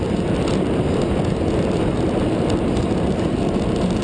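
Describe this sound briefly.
Steady rush of wind across the microphone of a handlebar-mounted camera, mixed with road-bike tyre noise on asphalt, as the bike rides at race speed.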